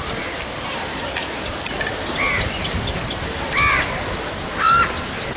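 A crow cawing faintly, three short caws about a second apart, starting a couple of seconds in.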